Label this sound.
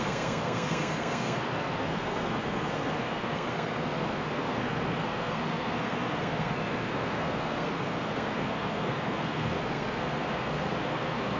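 subway train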